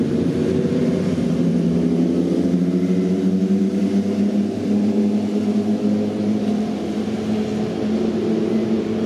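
A steady low hum made of several held tones that slide slowly in pitch, with no breaks.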